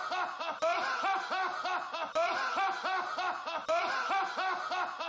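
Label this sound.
laughter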